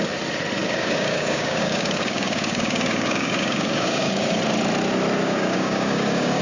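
Open-class racing riding lawn mower's engine running hard as the mower drives past close by, loud and steady.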